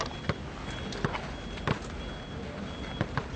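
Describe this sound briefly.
Basketball being dribbled on hard ground: about six sharp bounces at an uneven pace, over steady background noise.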